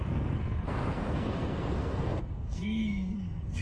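Tesla Model 3 Performance driving past, a loud, steady rush of tyre and wind noise with no engine note that stops abruptly a little under two and a half seconds in. A voice follows briefly.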